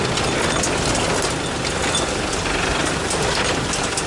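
Land Rover Defender driving off-road, heard from inside the cabin: the engine runs steadily under a constant noise of the moving vehicle, with many small knocks and rattles from the body.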